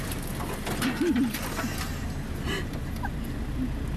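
Car engine running with a steady low cabin rumble as the car moves off slowly, with a few knocks and rattles about a second in.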